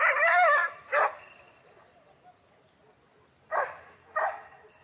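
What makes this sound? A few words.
dog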